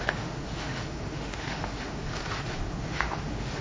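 Water boiling in a pot with lettuce leaves blanching in it: steady bubbling with small pops scattered through it.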